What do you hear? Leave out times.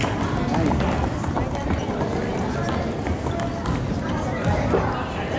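Gym hubbub during a youth basketball game: overlapping chatter from spectators and players, with running footsteps and scattered short knocks and squeaks on the hardwood court.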